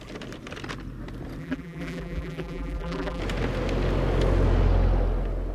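A car passing along the road: its engine and tyre noise builds steadily, peaks about four and a half seconds in, then fades as it drives away.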